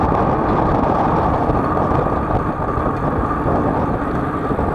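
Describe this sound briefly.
Motor vehicle travelling at a steady pace: continuous, even engine and road noise with a steady hum, no changes in speed.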